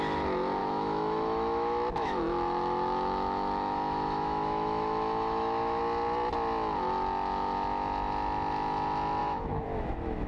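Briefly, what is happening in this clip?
A 5.0 Mustang's V8, running a 100-shot nitrous kit, idles steadily with a low rumble.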